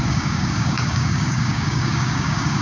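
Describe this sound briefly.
Steady low rumble of motor vehicle traffic.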